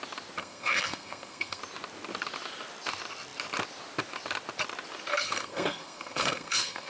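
Irregular metallic clanks and knocks of metal parts and tools being handled at a lathe, with no motor running. The louder knocks come about half a second in and again between about four and a half and six and a half seconds in.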